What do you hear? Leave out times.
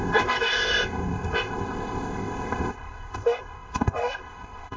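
Ford Explorer car horns, including an Explorer ST's, sounded in many short honks, mostly in quick pairs.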